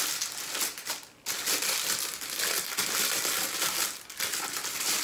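Clear plastic packaging bag crinkling in the hands as it is handled, with a brief pause about a second in.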